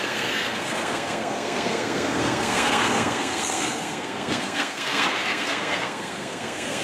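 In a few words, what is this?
freight train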